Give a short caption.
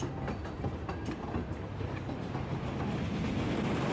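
Amusement-park passenger train running, heard from its open cars: a steady rumble with the wheels clicking over the rail joints.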